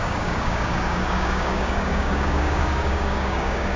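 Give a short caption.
Scania L94IB bus heard from inside the cabin while driving, its diesel engine and road noise running steadily.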